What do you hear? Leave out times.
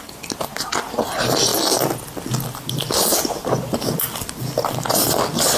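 Close-miked eating sounds: a person biting and chewing roast chicken and a round fruit, irregular bites and chewing with louder bites now and then.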